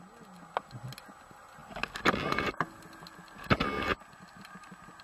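A snorkeler's breathing through the snorkel, picked up by the underwater camera: two loud rushing breaths with a slight whistle, about one and a half and three and a half seconds in, with scattered faint clicks between them.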